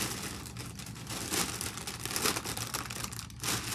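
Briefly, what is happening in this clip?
Plastic packing wrap crinkling and rustling as hands pull it out of a cardboard box. The handling is dense and continuous.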